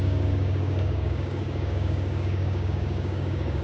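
Steady low machine hum, like a motor or engine running continuously.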